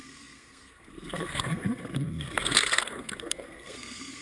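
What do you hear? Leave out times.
A scuba diver's exhaled breath bubbling out of the regulator, heard underwater.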